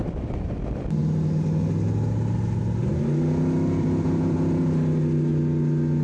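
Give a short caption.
Turbocharged LSX V8 engines of big-body Chevy drag cars accelerating.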